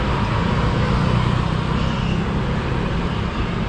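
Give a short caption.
Steady road traffic noise from vehicles running along the street.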